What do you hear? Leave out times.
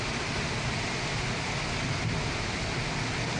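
Heavy rain and traffic wading through floodwater, an even hiss.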